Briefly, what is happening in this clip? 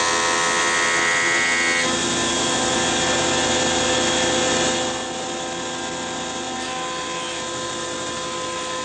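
Jointer running with its cutterhead planing the face of a sipo mahogany board as it is pushed across.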